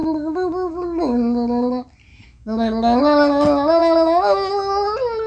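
A young girl's voice singing a wordless tune in long held notes that step up and down in pitch, with a short pause for breath about one and a half seconds in.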